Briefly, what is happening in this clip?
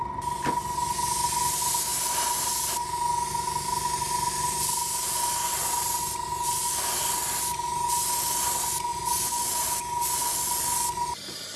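Airbrush spraying thinned clear lacquer, a hiss of air and paint.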